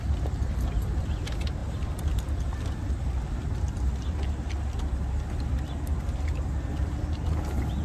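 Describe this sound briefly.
Small scooter wheels rolling over the planks of a wooden footbridge.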